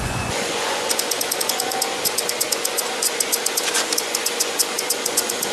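Tin snips cutting through 1/4-inch wire-mesh hardware cloth, each wire giving a sharp click as it snaps, in a quick irregular run of about five clicks a second that starts about a second in.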